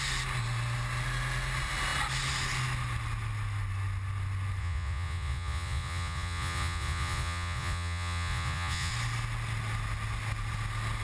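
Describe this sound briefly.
Ford Escort RS Cosworth's turbocharged four-cylinder engine running hard at speed on track, over wind and tyre noise. Its note dips and climbs again several times.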